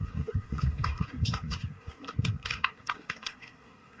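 Light, irregular clicks and taps of hard plastic toy parts being handled on a plastic folding toy house, over a dull low rumble of handling in the first couple of seconds.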